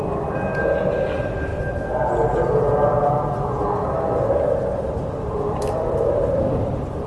Every first Wednesday of the month the sound alarming sound of sirens goes off throughout the city of Prague as part of the public warning system. Set during WWII, the sirens serve as a general warning system, including for air raids.
This is a mono recording captured in the borough of Dejvicka, Prague.
Hlavní město Praha, Praha, Česká republika, 4 March, 12:00